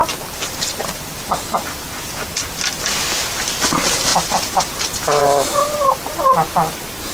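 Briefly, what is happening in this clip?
Chickens clucking in short pitched calls, several groups of them spread through, mixed with scattered sharp clicks and taps.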